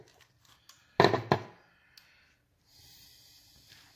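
Handling noise from small tools and wires being worked by hand: a knock at the start, a louder double knock about a second in, then a soft steady rustle.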